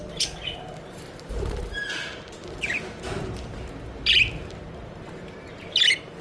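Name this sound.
budgie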